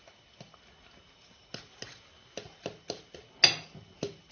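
A metal fork stirring a wet egg, lettuce and tuna mixture in a glass bowl: irregular light clinks of the fork against the glass, with one louder clink about three and a half seconds in.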